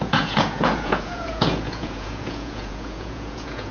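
Plastic squeeze bottle of mustard sputtering and squelching in a quick run of short spurts as it is squeezed, with a brief squeak near the middle.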